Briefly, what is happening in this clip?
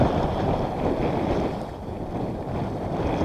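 Wind buffeting the microphone.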